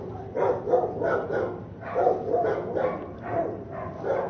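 Dogs barking in a shelter kennel, a steady run of short barks at about two a second.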